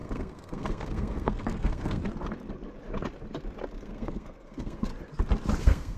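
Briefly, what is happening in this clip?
Mountain bike descending a rocky trail: an uneven clatter of tyres knocking over loose stones and rock steps, with the bike's chain and frame rattling.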